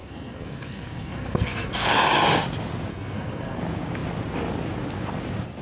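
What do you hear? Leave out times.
Small birds chirping.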